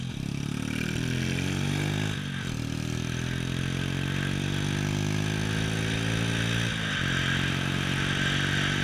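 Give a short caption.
Honda Astrea underbone motorcycle's small single-cylinder four-stroke engine pulling away and revving up through the gears.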